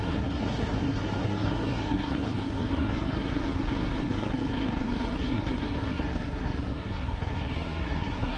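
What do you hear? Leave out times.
KTM LC4 single-cylinder enduro motorcycle running at road speed, its engine note over a steady rush of wind noise.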